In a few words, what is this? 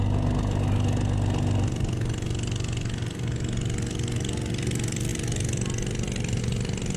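engine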